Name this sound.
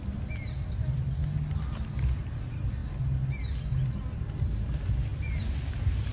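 animal call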